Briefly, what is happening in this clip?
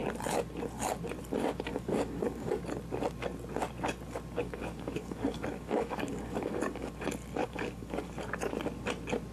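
Close-miked chewing of toasted sandwich bread with melted mozzarella: the crisp crust crunches in irregular bites and chews.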